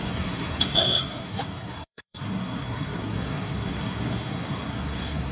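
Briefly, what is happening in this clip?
Steady road traffic noise.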